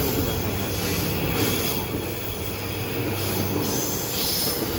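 Yokosuka Line E235 series electric commuter train moving past along the platform, with a steady noise of wheels on the rails and running gear.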